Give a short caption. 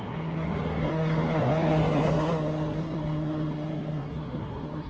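Street traffic.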